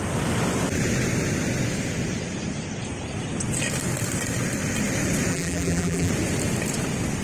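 A steady rush of surf and wind, with battered red mullet frying in a pot of hot oil: faint scattered crackles and pops start about four seconds in.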